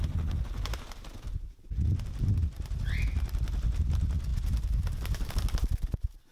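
Indian ringneck parakeet beating its wings close to the microphone, a loud rapid fluttering with a low rumble that breaks off briefly near the end, and one short rising chirp about two and a half seconds in.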